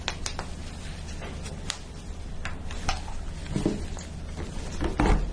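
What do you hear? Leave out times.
Cooked king crab shell cracking and snapping in gloved hands as the claw is broken open and the meat pulled out: a run of sharp cracks.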